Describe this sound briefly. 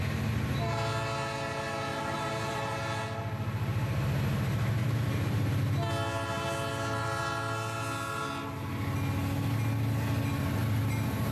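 Diesel locomotive horn sounding two long blasts and a short one, the opening of the long-long-short-long grade crossing signal, from an approaching freight led by an EMD SD40M-2. A low steady rumble runs underneath throughout.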